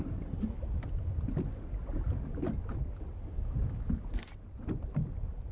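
Wind buffeting the microphone over the uneven rush and slap of water against a moving boat's hull at sea, with a brief sharp hiss of spray about four seconds in.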